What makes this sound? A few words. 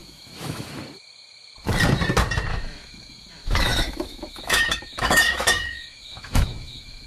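thuds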